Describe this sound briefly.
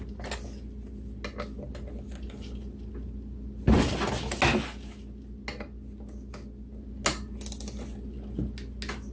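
Wrenches and steel bolts clinking and clattering as the flywheel bolts of a Moto Guzzi V-twin engine are worked loose.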